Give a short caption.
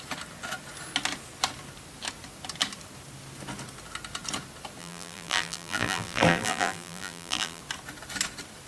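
Diagonal cutters snipping and prying at solder joints and pins on a circuit board to break the metal away: irregular sharp clicks and snaps, with a few louder snaps spread through.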